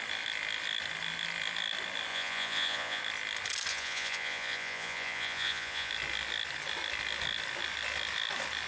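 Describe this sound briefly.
K'nex sculpture's plastic gear train and small electric motor running, making a steady, fast rattling whirr, with a few sharp clicks; the loudest click comes just after a brief dip in level.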